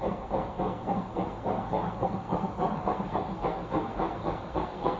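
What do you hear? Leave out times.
Steam locomotive working a train.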